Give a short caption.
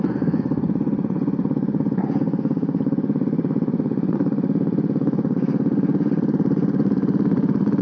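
Honda CB400SS's single-cylinder four-stroke engine running steadily at low revs.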